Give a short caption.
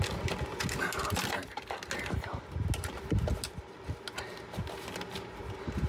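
Knocks, clicks and clatter of heavy electrical cables and fittings being handled inside a sheet-metal inverter/charger cabinet.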